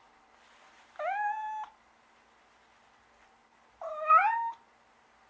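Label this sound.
animal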